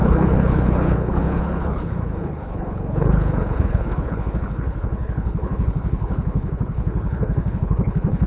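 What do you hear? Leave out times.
Motor scooter engine running while riding, with a steady low hum and a rush of air noise.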